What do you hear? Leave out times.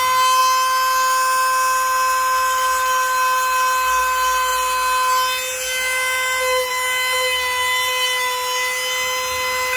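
Power tool motor whining at a steady pitch while grinding or sanding, with a gritty hiss that swells and fades as it works the material.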